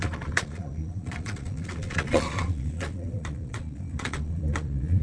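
Irregular light clicks and knocks, a few every second, over a steady low rumble.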